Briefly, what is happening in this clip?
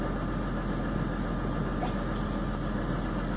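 MAN Lion's City Hybrid city bus running, heard from inside the cabin.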